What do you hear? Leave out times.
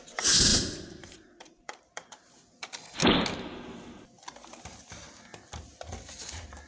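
Plastic toy train being handled.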